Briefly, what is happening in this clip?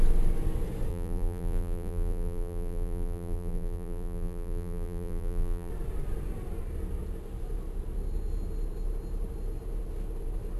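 Caterpillar C13 ACERT diesel engine of a 2009 NABI 416.15 transit bus running, heard from on board at the rear.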